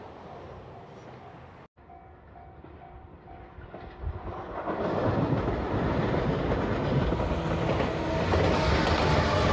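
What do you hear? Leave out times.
A JR Shikoku 2700 series diesel limited express passing.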